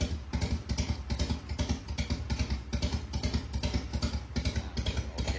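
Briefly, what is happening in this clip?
Harley-Davidson FXR's V-twin engine idling with a steady, even beat, its exhaust pulses loud and low.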